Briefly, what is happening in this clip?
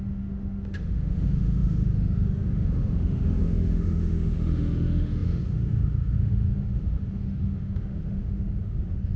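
Motor vehicle noise.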